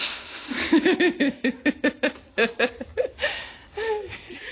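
Girls laughing and squealing with excitement, with a quick string of short laughing bursts about a second in, then more laughter and excited exclaiming.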